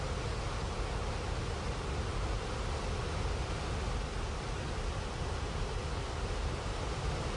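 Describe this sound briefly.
Water pouring over a low dam spillway and crashing onto rocks below: a steady, even rush of white water.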